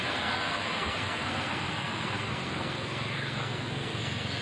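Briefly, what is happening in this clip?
Steady rush of flowing water, with a few faint bird chirps.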